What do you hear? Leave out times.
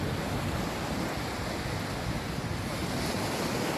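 Sea surf washing onto a sandy beach, with wind buffeting the microphone: a steady rushing noise that swells a little now and then.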